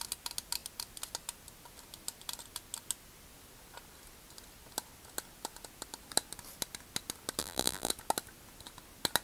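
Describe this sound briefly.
Fingernails and fingertips lightly tapping and scratching a Sakuma Drops steel candy tin: quick, soft clicks in clusters with short pauses between.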